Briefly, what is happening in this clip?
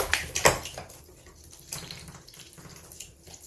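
Week-old ducklings drinking and dabbling in a shallow water dish: uneven splashing and slurping, with a few short, soft peeps.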